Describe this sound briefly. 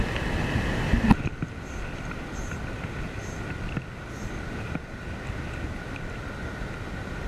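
Steady rush of a shallow river flowing over stones, mixed with wind noise on the camera microphone.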